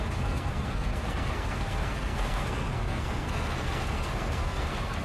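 Steady rain on a window over a constant low rumble of freeway traffic.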